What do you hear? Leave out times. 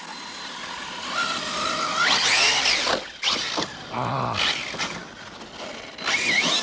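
Electric motor of a 6S-powered ARRMA 1/10 4WD RC truck whining, its pitch rising and falling again and again as it is throttled hard. A few sharp knocks cut through.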